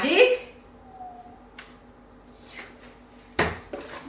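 A short vocal sound, then quiet with a faint click and a soft rustle, and a sharp single knock near the end as a cardboard box of markers is set down on a desk.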